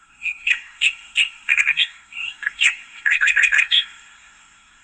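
A small bird chirping: a string of short, high chirps, some in quick runs of three or four, stopping about four seconds in.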